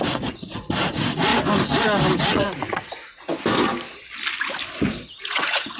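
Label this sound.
handsaw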